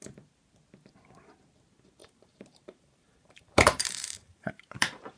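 Small metal tools and lock parts clicking and clinking as a brass lock cylinder is dismantled: faint light clicks at first, then a sharp metallic clatter about three and a half seconds in and another clink shortly after.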